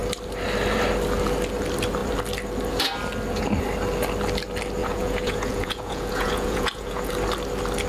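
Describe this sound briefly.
Fingers mixing rice with fish curry on steel plates, with wet squelching and small clicks, and chewing and lip-smacking close to the microphone. A steady low hum runs underneath.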